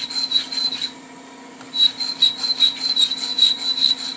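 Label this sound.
metal file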